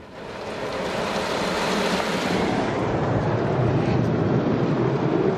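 Water jets of a touchless Laserwash automatic car wash spraying over the car, heard from inside the cabin: a rushing hiss that builds from about half a second in, stays loud, and begins to fade near the end.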